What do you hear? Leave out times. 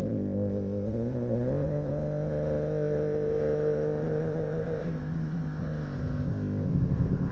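Sport motorcycle engine heard from the rider's camera.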